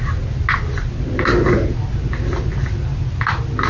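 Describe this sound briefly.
Wooden stir stick scraping and tapping paint out of a small plastic cup: faint, irregular clicks and scrapes.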